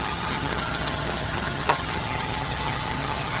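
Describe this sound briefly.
Can-Am Defender HD10 UTV's V-twin engine running as the machine crawls along a muddy trail.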